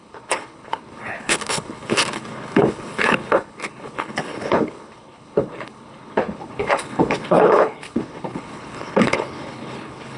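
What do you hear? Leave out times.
Chinese knock-off two-stroke gas chainsaw pull-started.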